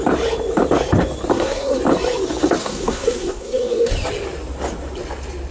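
Hot water running through a filler tube into a small model steam boiler, gurgling with many small clicks and a wavering mid-pitched tone. It starts suddenly and stops near the end as the boiler fills.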